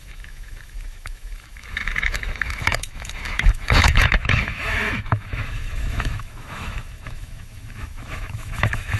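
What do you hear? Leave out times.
Handling noise from a body-worn camera: two sharp clicks of fishing tackle being handled.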